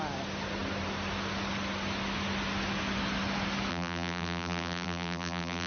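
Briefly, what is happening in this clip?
Heavy rain pouring steadily, a loud, dense hiss, over a steady low hum.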